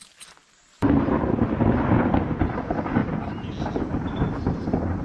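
Thunder rumbling long and low; it begins abruptly about a second in and runs on. Before it come a few light footsteps and one thump.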